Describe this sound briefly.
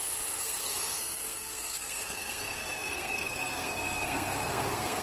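Electric freight train passing close by on the curve.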